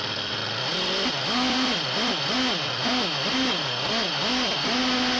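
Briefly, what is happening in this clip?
Small two-stroke glow-fuel nitro engine, an SH PT21-P3 (3.48 cc), heard from a camera on the RC buggy itself.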